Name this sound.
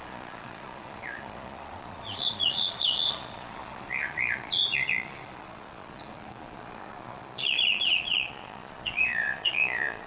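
mockingbird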